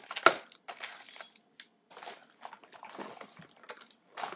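Packaging and a reusable shopping bag being handled: irregular rustling and crinkling, with a sharp crackle a little under half a second in.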